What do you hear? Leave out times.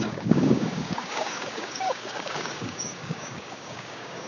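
Pit bull whining a few short, falling whines over the wash of surf.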